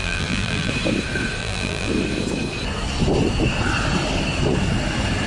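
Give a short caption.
Jet aircraft engines running on a flight line: a steady high-pitched whine over a low rumble, with gusts of wind on the microphone.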